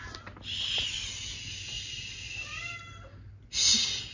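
A cat meowing: one long, breathy meow whose pitch wavers toward its end, then a brief louder, hissy sound about three and a half seconds in.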